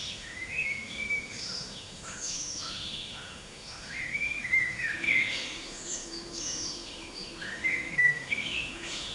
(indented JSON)
{
  "title": "tondatei.de: oberbergen, kaiserstuhl, vogelatmo - oberbergen, kaiserstuhl, vogelatmo",
  "date": "2010-04-05 06:09:00",
  "latitude": "48.10",
  "longitude": "7.66",
  "altitude": "250",
  "timezone": "Europe/Berlin"
}